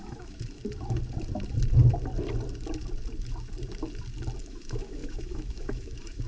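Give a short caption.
Muffled underwater sound of water moving, with bubbling and low rumbling bumps.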